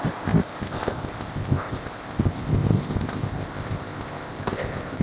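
Wind buffeting the microphone in uneven gusts over a steady rushing hiss.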